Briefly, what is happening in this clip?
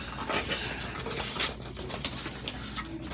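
A small cardboard cube box being handled and opened, with light, irregular taps, clicks and scrapes as a plastic 4x4 puzzle cube is slid out of it.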